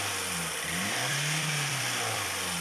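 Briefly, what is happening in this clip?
Rebuilt 1.8 Ford Rocam four-cylinder petrol engine in a Ford Ikon, revved over and over.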